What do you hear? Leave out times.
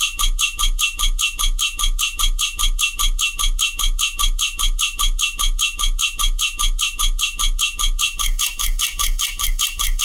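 Mechanical stopwatch ticking in a rapid, perfectly even rhythm.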